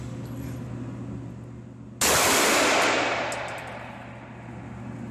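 A single 9mm pistol shot about one and a half seconds in, with a sharp onset and a long echoing tail that fades over about a second and a half in the hard-walled indoor range.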